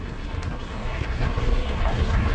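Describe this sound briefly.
Oil bubbling in a chip-shop deep-fat fryer.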